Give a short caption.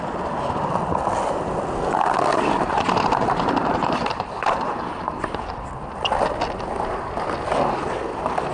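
Skateboard wheels rolling over pavement, broken several times by sharp wooden clacks of the board popping and landing.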